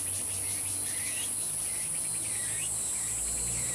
Woody House, 南投縣埔里鎮桃米里 - Birds singing
Insect sounds, Birds singing
Zoom H2n MS+XY